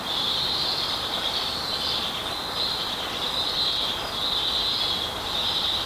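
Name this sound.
woodland ambience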